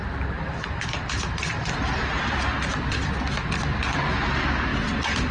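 A deck of tarot cards being shuffled by hand: many light, quick clicks and flicks of the cards, with one sharper snap near the end, over a steady low rumble.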